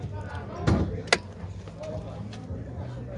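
A short rustle and knock, then a single sharp click about halfway in as the bonnet release lever of a Mitsubishi Pajero is pulled from the driver's seat, over a low steady hum.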